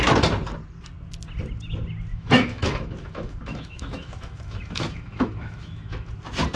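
Clunks and scraping of a Toyota Tundra's factory front bumper being worked loose from its mounts and lowered, with a few sharp knocks and a longer scrape near the start.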